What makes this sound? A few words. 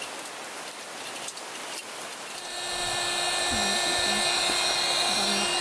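air pump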